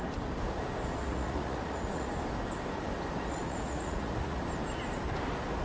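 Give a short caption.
Steady low outdoor background noise with a small bird's short, high chirps several times.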